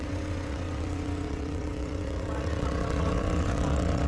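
ATV engines idling steadily, the sound growing louder about three seconds in.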